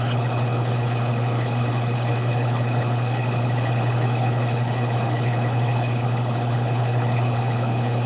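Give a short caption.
Metal lathe running at a steady pace, a low hum with a faint high whine, while its cutting tool takes a slow chamfer cut inside the muzzle of a rifle barrel.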